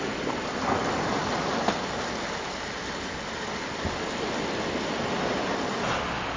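Steady hiss of a gas camp stove burner with water boiling in the pan under a bamboo steamer, with a couple of light clicks as the steamer is handled.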